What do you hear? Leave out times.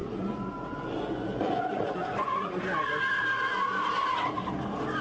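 Car engines running hard and tyres squealing as a patrol car and a pickup truck speed past, the pickup spinning its wheels as it slides through dirt.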